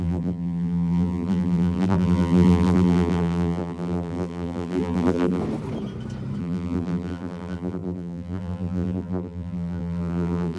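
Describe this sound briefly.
Toyota Tacoma pickup's engine running at low revs as it crawls over rocks, its pitch rising and falling with the throttle, with a few short clicks and crunches along the way.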